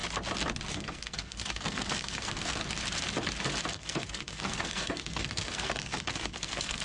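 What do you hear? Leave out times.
Heavy rain and hail pelting a car's roof and windshield, heard from inside the car: a dense, steady patter of impacts over a low rumble.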